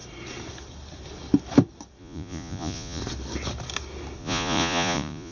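A cardboard box being opened by hand: two dull knocks about one and a half seconds in, then a burst of crumpled kraft packing paper rustling near the end.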